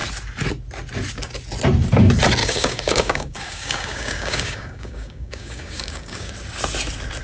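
Paper rustling and crinkling as cash and paper budget envelopes are handled, with a louder thump about one and a half seconds in.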